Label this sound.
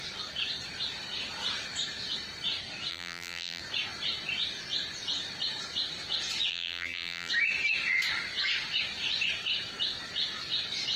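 bird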